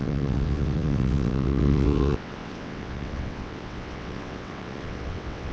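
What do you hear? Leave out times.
Steady rain falling, an even hiss.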